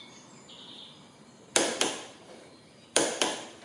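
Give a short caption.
Hand tools working on a scooter's front axle and brake caliper: scattered metal-on-metal clinks, a run of quick ratcheting clicks from a torque wrench on the axle nut, and a few sharp metallic knocks.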